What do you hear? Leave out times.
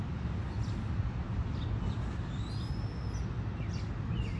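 NJ Transit Multilevel train hauled by an ALP-45DP locomotive pulling away: its low rumble slowly fades as it recedes. Birds chirp throughout.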